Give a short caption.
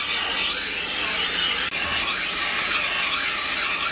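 Forged steel sickle blade ground against a bench grinder's abrasive wheel.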